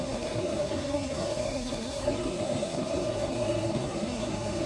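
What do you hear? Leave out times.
Steady electrical hum with a whirring noise underneath, from running workbench equipment.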